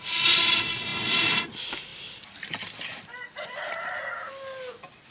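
A long breath blown through a metal blowpipe into a wood fire, a rushing hiss with a whistly pipe tone lasting over a second, to fan the embers. A rooster crows in the background a few seconds later.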